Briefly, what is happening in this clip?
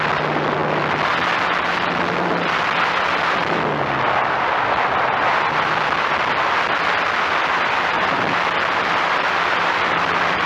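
Electric RC model airplane's motor and propeller running in flight, heard from a camera on the wing, under heavy rushing airflow noise. The propeller hum shifts up and down in pitch several times as the throttle changes.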